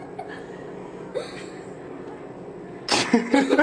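A quiet stretch with a brief breathy sound partway through, then a sudden loud burst of a person's laughter about three seconds in.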